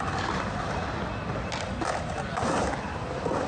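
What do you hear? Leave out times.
Skateboard wheels rolling and carving on a concrete skatepark bowl.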